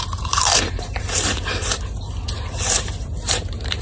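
Crisp tomato-flavoured baked snack stick being bitten and chewed close to the microphone: a string of sharp, dry crunches, several a second.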